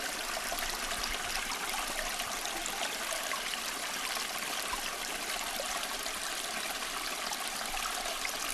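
Small stream running low over a stony bed: a steady babble and trickle of water.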